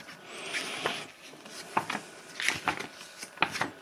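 Paper rustling as a printed instruction manual and sheets are handled and flipped: a soft rustle in the first second, then several short crisp crackles in the second half.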